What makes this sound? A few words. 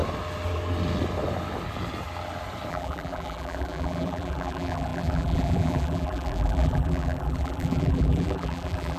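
combine harvester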